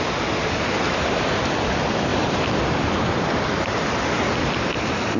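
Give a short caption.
Small sea waves breaking and washing up a sandy beach after a storm.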